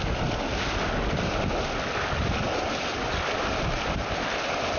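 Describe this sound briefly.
Wind buffeting the microphone in gusts over the rush of water along the hull and wake of a sailboat under way.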